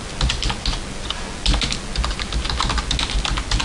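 Computer keyboard typing: quick, irregular key clicks, several a second.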